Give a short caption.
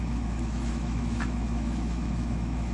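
Steady low mechanical hum from an appliance running in the room, with a couple of faint clicks or crinkles as the plastic-wrapped ring light is handled.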